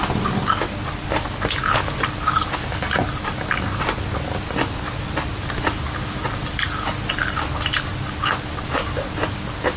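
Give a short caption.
Close-up chewing and biting of raw red bell pepper, with crisp crunches scattered through the chewing.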